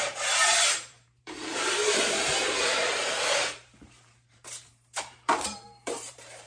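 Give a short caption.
Work Pro 6-inch stainless steel drywall knife scraping joint compound along a straight-flex corner bead.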